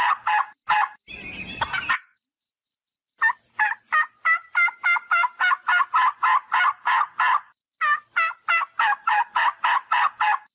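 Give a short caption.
Domestic turkeys gobbling.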